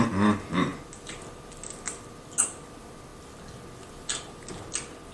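A short hummed voice sound in the first second. Then scattered faint crackles and clicks, about six over the next few seconds, as a boiled crawfish's shell is twisted and peeled apart by hand.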